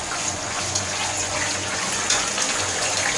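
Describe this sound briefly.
Hot oil sizzling and crackling steadily in a steel kadai as a luchi deep-fries and puffs under a slotted spatula.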